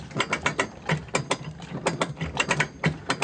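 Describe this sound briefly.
Sailboat anchor windlass being cranked by hand to raise the anchor, its ratchet pawl clicking rapidly in uneven spurts.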